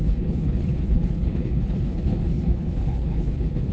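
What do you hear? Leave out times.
Steady low drone in an Airbus A320neo cabin before takeoff, with the engines running and a few constant hum tones under it; the level holds even with no spool-up.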